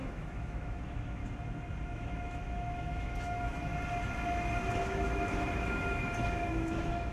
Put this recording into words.
Départs et arrivées des trains, voyageurs annonces... Intérieur et extérieur de la gare